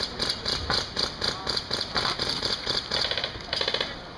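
Airsoft guns firing: a steady run of sharp shots at about four a second, then a loud, rapid full-auto burst near the end.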